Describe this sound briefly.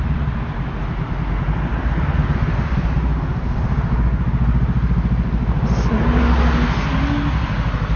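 Road traffic.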